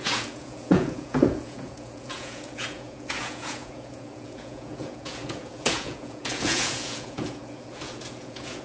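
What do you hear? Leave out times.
Kitchen handling sounds: scattered knocks and clicks, like cupboard doors and things being set down.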